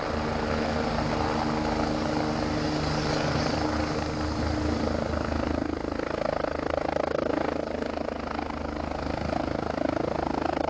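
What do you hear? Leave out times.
Eurocopter EC145 twin-turbine helicopter hovering low during take-off: the main rotor beats in a fast, even chop under the steady hum of the turbines.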